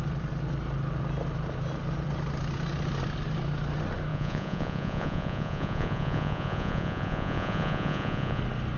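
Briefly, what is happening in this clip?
ATV (quad bike) engine running steadily under way.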